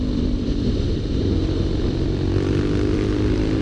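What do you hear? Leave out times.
Single-cylinder four-stroke motorcycle engine heard on board, accelerating through the gears: its pitch climbs, drops at each shift and climbs again, several times over.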